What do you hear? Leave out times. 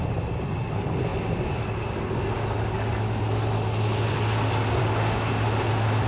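Electric DC boat motor driving its right-turning propeller forward at high power.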